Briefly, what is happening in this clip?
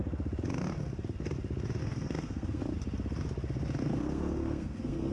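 KTM dirt bike engine running at low revs with repeated throttle blips.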